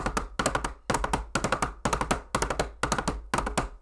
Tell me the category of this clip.
Sound effects > Animals